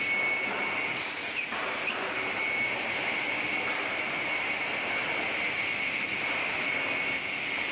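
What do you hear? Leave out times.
Steady, loud machine noise of an automated timber branding and sawing line running, with a constant high whine and short hisses now and then.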